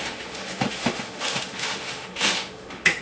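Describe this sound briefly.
Rummaging in a kitchen cabinet: jars, bottles and packets being shifted about, giving irregular knocks and clatters.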